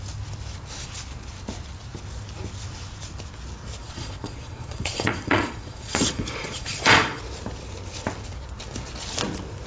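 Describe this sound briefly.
Fabric tube with plastic beads inside being handled as overhand knots are tied and pulled tight: scattered rustles and sharp taps of the beads, with quiet gaps between.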